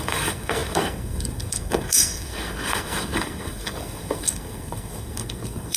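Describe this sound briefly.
Stretcher strap buckles snapping shut: about five sharp, loud clicks spread out, with smaller ticks and the rustle and scrape of webbing straps being handled and pulled through between them.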